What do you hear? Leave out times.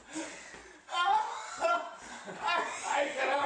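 Several men talking over one another and laughing, in lively group chatter with no single clear voice.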